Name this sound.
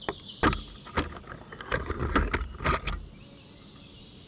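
bees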